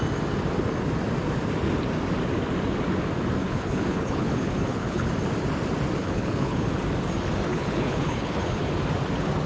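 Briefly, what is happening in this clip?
Mountain headwater stream rushing over rocky cascades and small falls: a loud, steady rush of water.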